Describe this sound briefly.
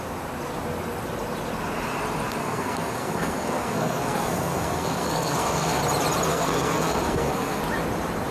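Outdoor background noise.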